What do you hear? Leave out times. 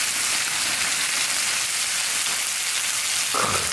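Pork belly strips sizzling on a hot round griddle pan: a steady frying hiss.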